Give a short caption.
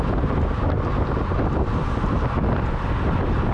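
Wind buffeting the microphone of a camera carried on a racing bicycle at speed: a loud, steady rush with most of its weight in the low range.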